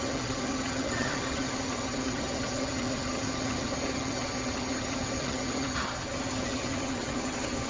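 Pulsed TIG arc fusing a stainless steel exhaust tube to a V-band flange without filler rod: a steady hiss with a steady hum underneath, dipping slightly about five and a half seconds in.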